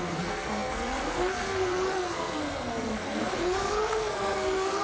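Arctic Cat Thundercat snowmobile engine being revved, its pitch rising and falling in slow swells several times.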